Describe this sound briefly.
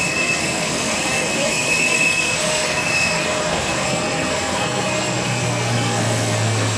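Jet aircraft turbine noise.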